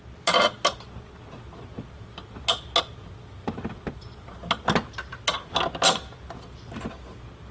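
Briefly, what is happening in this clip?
Irregular sharp metal clicks and clinks, about fifteen of them, as a TV's mounting bracket is fitted onto a metal swivel-arm wall mount and a bolt is slid through the lined-up holes. A steady low hum runs underneath.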